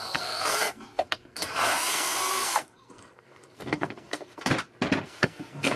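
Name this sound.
cordless drill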